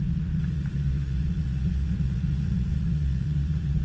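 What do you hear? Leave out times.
Land Rover Discovery's engine pulling the vehicle over rough off-road ground.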